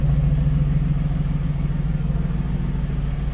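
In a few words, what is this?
car engine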